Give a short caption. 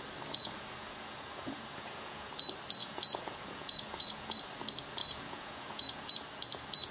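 iCarsoft i930 handheld diagnostic scanner beeping at each key press as its menu is scrolled.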